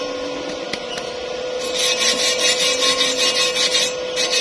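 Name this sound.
weld brushing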